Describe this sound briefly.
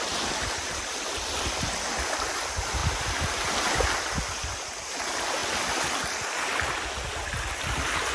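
Small freshwater waves lapping and washing onto the Lake Biwa shore, with wind buffeting the microphone in irregular gusts.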